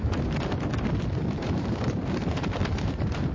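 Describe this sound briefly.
Heavy, steady wind buffeting the microphone of a camera on a motorcycle moving at road speed, gusting irregularly and covering the engine and tyres beneath it.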